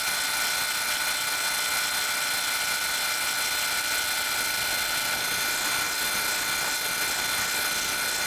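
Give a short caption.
K40 40-watt CO2 laser engraver running while it engraves, a steady mechanical whir with several constant high whining tones over it.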